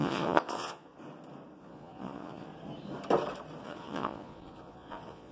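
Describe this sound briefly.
Long pine boards knocking and scraping against each other and the rack as one is pulled out of a vertical lumber bin.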